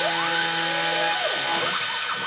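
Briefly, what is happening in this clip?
A CNC milling machine running: a steady motor hum with an airy hiss over it, and tones that glide up and down as the axes move the cutter around the aluminium part.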